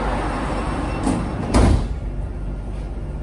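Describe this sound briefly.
Metro carriage's sliding passenger doors closing.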